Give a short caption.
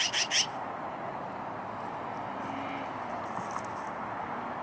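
Magpies chattering.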